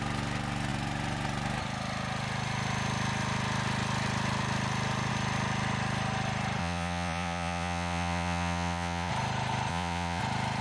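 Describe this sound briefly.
Pro Quip 23 HP gasoline engine driving a 300-amp welding generator, running steadily under welding load, with the crackle of the stick-welding arc over it.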